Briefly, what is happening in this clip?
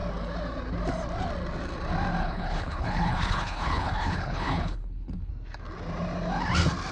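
Blender running hard, blending oranges with water, its motor pitch wavering under the load.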